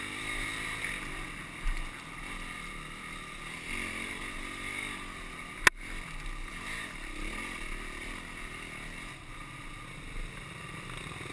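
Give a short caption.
Honda CRF250X dirt bike's 250cc four-stroke single-cylinder engine running on a trail ride, its revs rising and falling with the throttle.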